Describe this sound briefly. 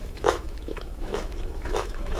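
A person eating: biting into and chewing raw green chilli and whole roasted chicken, with a steady run of irregular crisp crunches and wet mouth clicks.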